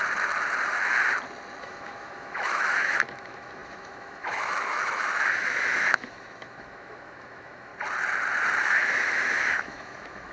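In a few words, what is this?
fire hose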